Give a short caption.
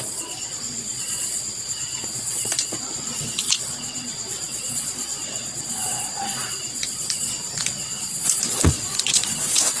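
Cardboard shipping box handled and turned over by hand: quiet rubbing with scattered sharp taps and knocks.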